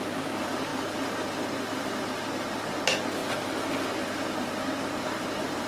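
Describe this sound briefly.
Lake fountain aerator spraying water: a steady rushing splash with a low hum beneath, broken by three short light clicks.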